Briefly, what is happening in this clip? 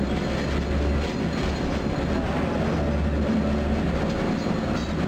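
Restored electric interurban car running along the track, heard from inside its front cab: a steady rumble of the car and its wheels on the rails.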